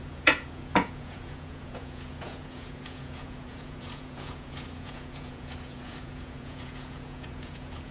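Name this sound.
cooking utensil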